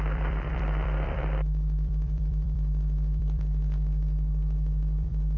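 Steady low electrical hum, with a burst of static hiss lasting about two seconds at the start and a short blip right at the end, in the manner of an old television test card.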